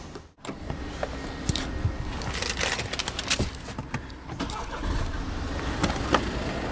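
Car engine running with a steady low rumble. It breaks off suddenly about half a second in, then comes back under a quick run of clicks and knocks in the middle.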